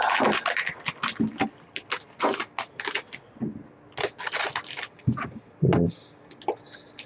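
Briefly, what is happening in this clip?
Trading cards being handled on a wooden table: crisp clicks and rustling of card stock, with a couple of longer crackly stretches and a few soft thumps as cards are set down.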